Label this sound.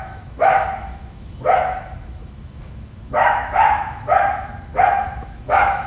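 canine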